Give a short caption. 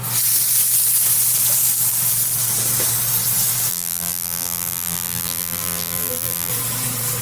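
Salsa-dipped pambazo bread rolls frying in hot oil in a large pan.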